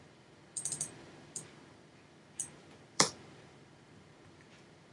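Computer keyboard keys clicking, faint: a quick run of keystrokes about half a second in, then a few single clicks, the last and loudest about three seconds in.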